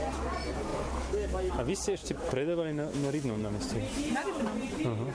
vendors telling some history about bratislavas biggest marketplaces